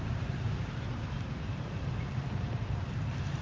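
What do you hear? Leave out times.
Steady low outdoor background rumble.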